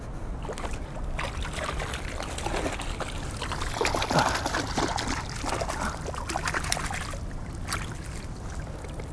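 Irregular splashing and sloshing of water as a hooked rainbow trout is brought in to the bank, loudest about halfway through.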